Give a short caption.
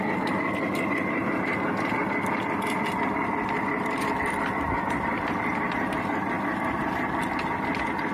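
5-inch gauge miniature train running along the track: a steady mechanical whine and wheel rumble with scattered clicks from the rails, fading gradually as the train pulls away.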